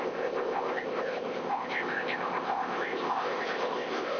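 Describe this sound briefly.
Several 500cc solo sand-racing motorcycles running flat out together, their overlapping engine notes drifting up and down as they race.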